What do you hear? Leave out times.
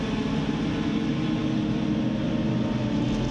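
Several race car engines running together on the circuit, a continuous overlapping drone whose pitches shift up and down.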